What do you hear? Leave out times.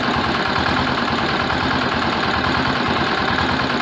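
Vintage single-cylinder stationary engine being hand-cranked, with scattered clanks from the crank.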